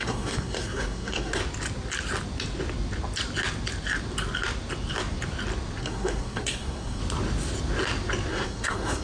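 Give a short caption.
Close-miked chewing of frozen sesame seeds and passionfruit.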